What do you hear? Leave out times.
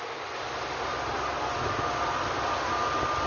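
Steady mechanical running noise of a ferry's engines.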